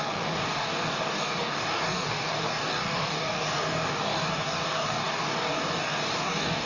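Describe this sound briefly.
Hot air rework gun blowing a steady rush of air, with a low hum, onto a motherboard chip as its solder is reflowed.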